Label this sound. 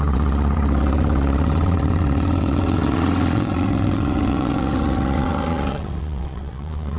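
motorcycle engine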